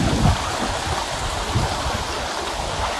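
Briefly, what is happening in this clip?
Shallow rainforest creek babbling over rocks, a steady rush of running water.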